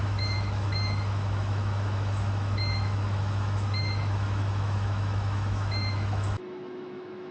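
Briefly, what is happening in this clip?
Nutricook air fryer's control panel beeping six short times as its buttons are pressed to set it, over a steady low hum.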